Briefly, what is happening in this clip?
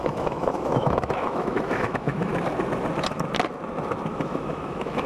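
Skateboard wheels rolling over rough pavement, a steady gritty rumble.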